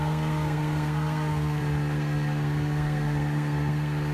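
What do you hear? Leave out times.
Boat engine running steadily at speed under way, with a few small shifts in pitch.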